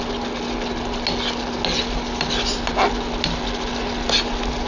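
Metal spoon stirring thick mala rice porridge (jok) with dried squid in a nonstick wok, clinking against the pan about seven times at uneven intervals, over a faint steady hiss and a low steady hum.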